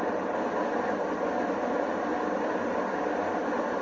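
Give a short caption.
Whirlpool front-loading washing machine running with a loud, steady mechanical noise that the owner says sounds like a failing bearing.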